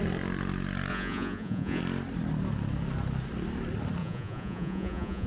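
Motorcycle engines passing on a rain-soaked street, their pitch sliding as they go by, over a steady hiss of rain and wet road.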